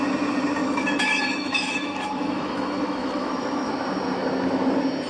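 CNC pipe cutting machine running with a steady, loud mechanical hum while working a steel pipe, with brief high-pitched metallic squeals about one to two seconds in.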